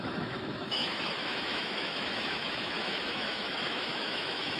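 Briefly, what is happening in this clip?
Steady rumble and rushing noise of a locomotive running at speed, heard from the cab.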